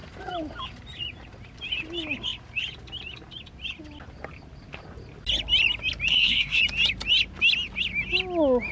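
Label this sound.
duckling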